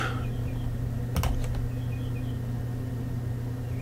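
A couple of faint computer mouse clicks about one and a half seconds in, over a steady low electrical hum.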